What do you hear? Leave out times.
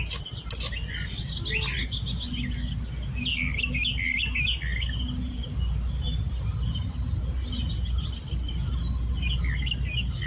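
Insects chirring steadily in a high band, with birds chirping now and then over it; a faint low wind rumble underneath.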